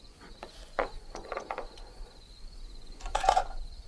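Metallic clicks and clacks of an AR-style rifle being handled at the bench: a few sharp clicks around a second in, then a louder clatter past the three-second mark.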